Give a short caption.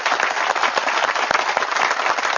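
Applause.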